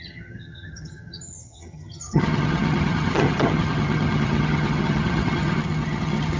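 Birds chirping faintly for about two seconds, then a sudden cut to a pickup truck's engine running with a steady low hum. Two sharp knocks come close together about a second after the cut.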